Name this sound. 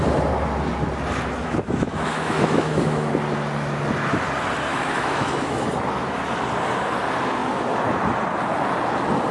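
traffic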